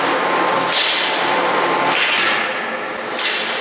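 CNC fully hydraulic die forging hammer (CFM C88K, 80 kJ) striking red-hot steel in the die, about one blow a second, over a steady hiss.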